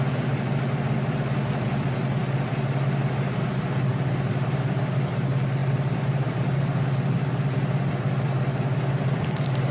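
Intercity motor coach's diesel engine idling: a steady low hum under an even hiss.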